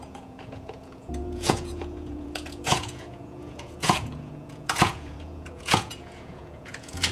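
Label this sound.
knife chopping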